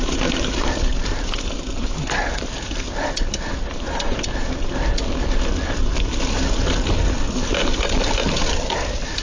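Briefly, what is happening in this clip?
Nakamura 730 Ltd mountain bike ridden along a dirt trail, its chain and frame clattering and rattling in uneven clicks over bumps and roots, over a steady low wind rumble on the action camera's microphone.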